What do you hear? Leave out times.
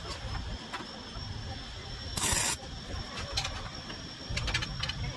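Arc welder laying short tack welds on a steel box-tube frame.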